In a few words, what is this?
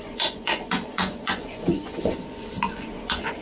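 kitchen utensil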